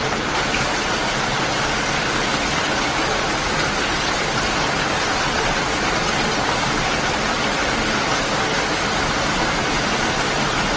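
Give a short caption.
Steady rain, an even hiss of many drops that keeps on without pauses or changes.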